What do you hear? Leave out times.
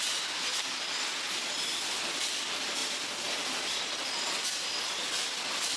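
Automated food-factory processing machinery running steadily, with continuous clattering and rattling.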